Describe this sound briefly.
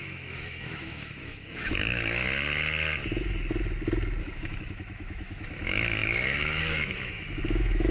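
Small motorcycle engine revved repeatedly, its pitch climbing and dropping several times as the bike is worked over a rough, rocky trail.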